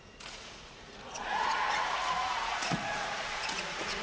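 Badminton doubles rally: sharp racket strikes on the shuttlecock and shoes squeaking on the court floor, growing busier about one and a half seconds in.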